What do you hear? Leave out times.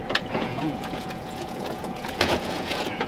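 Knocks and clatter of a boat's in-deck fish box: the hatch lid is opened and a barracuda is put in on the ice, over a steady hum.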